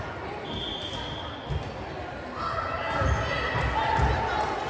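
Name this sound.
volleyball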